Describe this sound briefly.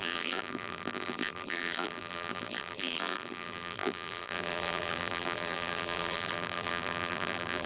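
Electric drill driving wood screws into pine boards: the motor whirs in several short spurts.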